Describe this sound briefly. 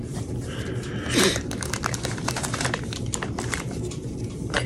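Packaging being handled.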